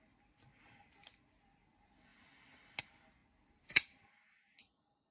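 QSP Legatus folding knife being flipped open and shut with its pivot still dry: a few sharp metallic clicks as the blade snaps into place, the loudest a little after three and a half seconds in, with faint handling rustle between them.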